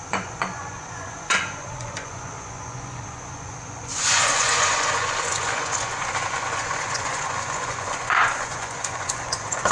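A few light knocks, then about four seconds in, blended onion paste goes into hot oil and starts sizzling suddenly, frying steadily from then on, with one sharper knock near the end.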